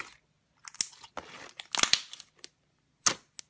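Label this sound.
slime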